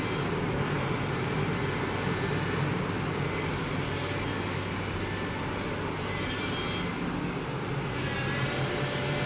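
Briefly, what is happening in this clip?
SANY crawler excavator's diesel engine running under load as the machine digs and moves in mud: a steady drone, with a high hiss coming and going several times.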